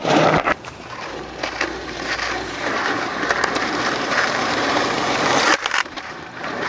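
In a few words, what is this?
skateboard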